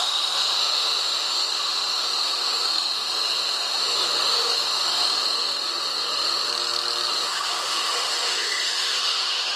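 Ryobi 18 V cordless 4½-inch angle grinder switched on with no load. It spins up to a steady high whine, runs free, then is released about seven and a half seconds in and winds down, its pitch falling.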